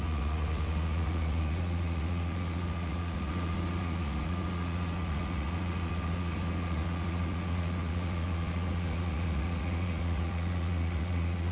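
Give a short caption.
Farm tractor's engine running steadily as it drives along, heard from inside the cab.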